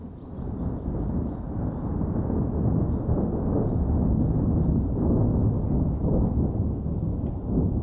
Soundscapes > Nature
thunder2 PDA
This recording features the rumble of distant thunder lasting several seconds, accompanied by light, barely perceptible rain. Recorder: Zoom H4n, August 2025.